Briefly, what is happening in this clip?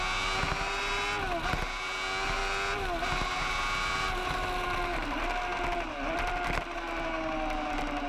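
Racing vehicle engine accelerating hard through several upshifts. The pitch climbs and drops briefly at each shift.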